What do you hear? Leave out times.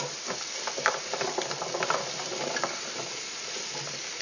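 Diced beets pushed off a plastic cutting board into a pan of sautéing onions, the pieces dropping in with scattered light taps and scrapes over a steady sizzle.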